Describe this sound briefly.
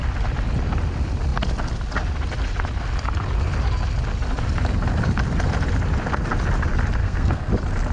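Mountain bike descending fast on a dirt and gravel trail: wind buffeting the camera microphone, with tyre noise on the loose surface and scattered clicks and rattles from the bike.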